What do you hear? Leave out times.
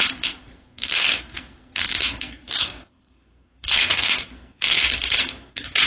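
Dried clay figures with a glossy hardened coating bent and pressed by hand, the coating cracking and crunching in dense runs of crackles.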